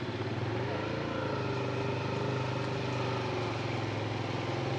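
Motorcycle engine running as the bike is ridden, its note rising a little about a second in and then holding steady.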